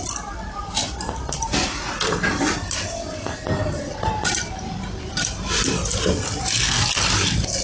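Irregular sharp clicks and snaps of Malabar spinach flower-bud stems being cut against a boti, a curved blade fixed upright on a wooden base, with the crackle of the stems and leaves being handled. A denser stretch of crackling comes about six and a half seconds in.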